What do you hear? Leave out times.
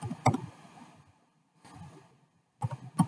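Computer keyboard keys pressed one at a time while a short code is typed: a handful of separate sharp clicks.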